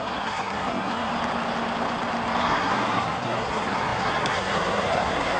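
Traffic noise on a wet city street, with a steady low engine hum from a large truck.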